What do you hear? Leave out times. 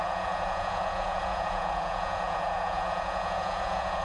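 Blade 350 QX3 quadcopter's four electric motors and propellers whirring steadily in flight, loud and close from the camera it carries.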